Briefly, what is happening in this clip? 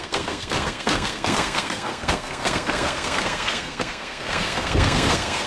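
Palm fronds and leaves rustling and crackling, with scrapes and small knocks, as a wild bees' honeycomb is cut from a branch with a knife.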